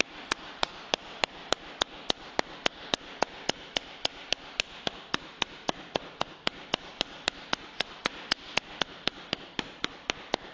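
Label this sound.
slapper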